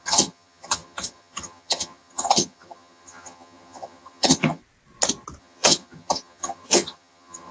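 Typing on a computer keyboard: faint, irregular keystrokes, with a pause of nearly two seconds midway before the typing resumes.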